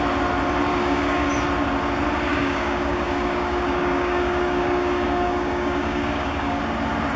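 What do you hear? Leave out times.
Cable-laying ship's engines and machinery droning steadily as it passes close by, a hum with several held tones over a low rumble.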